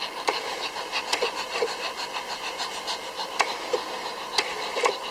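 Lhasa Apso mother dog panting rapidly, about six quick breaths a second, with a few sharp clicks over it.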